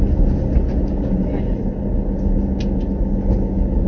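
Vehicle travelling along a road: a steady low engine hum and road rumble that holds even throughout.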